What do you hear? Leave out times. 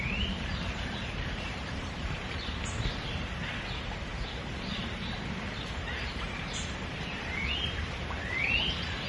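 Steady rushing noise of a forest stream, with birds calling over it.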